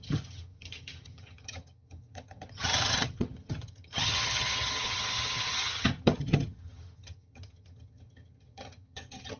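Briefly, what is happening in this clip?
Plastic and metal printer parts clicking and rattling as they are handled and pulled apart.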